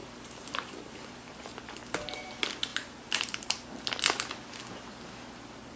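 Foil-lined paper wrapper on a block of cream cheese crinkling and crackling as a knife cuts through the block and lifts a slab out. The crackles come in quick clusters, loudest a little past the middle, then stop.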